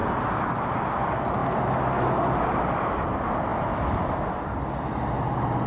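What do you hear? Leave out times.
Dual-carriageway traffic passing: a steady rush of tyre noise from cars and heavy lorries.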